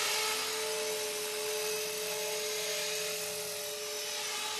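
Blade 450 electric radio-controlled helicopter in flight: the motor and rotor make a steady whine that holds its pitch with only a slight waver.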